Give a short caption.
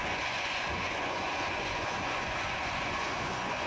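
Airbus A320's twin jet engines running at taxi power while the airliner rolls slowly and turns onto the runway.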